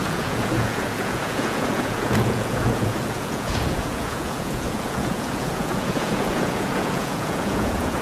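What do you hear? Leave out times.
Thunderstorm: steady heavy rain with rolling thunder.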